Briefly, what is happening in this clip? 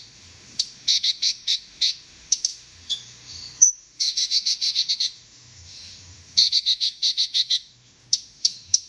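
Male sunbird ('Konin' to Indonesian birdkeepers) singing vigorously in a harsh voice.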